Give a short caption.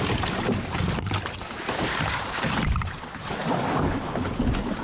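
Canoe passing through a shallow riffle under overhanging alder branches: rushing water with irregular crackles and clicks of twigs brushing the boat and gear, and wind buffeting the microphone with a low rumble.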